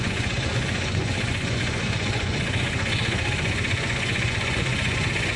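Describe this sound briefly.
Engine of a passenger auto running steadily while driving, heard from inside the open cab.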